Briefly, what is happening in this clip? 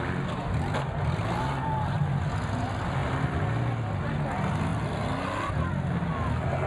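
Several demolition-derby cars run and rev their engines together in a steady, dense rumble.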